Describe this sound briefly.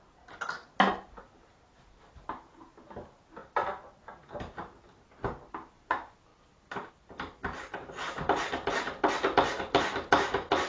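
Socket ratchet wrench clicking in quick runs as it tightens the bolts of a bench vise into a wooden workbench, with pauses between the runs.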